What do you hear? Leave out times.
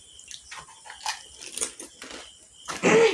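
Two people eating puchkas fast: crisp puri shells crunching and cracking as they are bitten, with wet chewing and slurping of the filled shells.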